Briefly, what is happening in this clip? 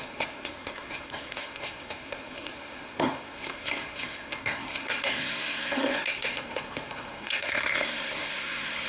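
Small battery-powered handheld mixer running in bursts as it stirs raw cold-process soap batter in a plastic tub, a steady whirring hiss, amid clicks and knocks of the tub and utensils being handled.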